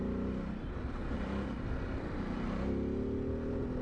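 Ducati DesertX Rally's 937 cc Testastretta V-twin engine and exhaust under way, with steady wind rush. The engine note falls back after the first half second, then comes in strongly again about three seconds in and climbs slightly in pitch as the bike accelerates.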